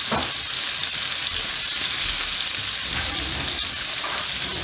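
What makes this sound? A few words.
frying food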